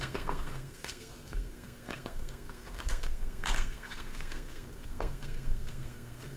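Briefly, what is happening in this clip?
Hands opening a small cardboard trading-card box and sliding the card out, making scattered irregular clicks, taps and short rustles of cardboard and plastic.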